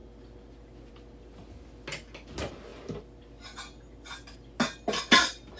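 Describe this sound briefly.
Hava mini portable countertop dishwasher running its wash cycle: a steady motor hum, with irregular clicks and clinks of the dishes and silverware rattling inside.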